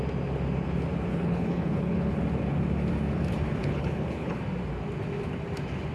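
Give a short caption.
Inside a moving city transit bus: steady engine drone and road noise, the engine note shifting as the bus changes speed, with occasional rattles and knocks from the body.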